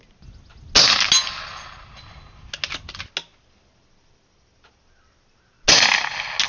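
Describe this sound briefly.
FX Panthera PCP air rifle firing.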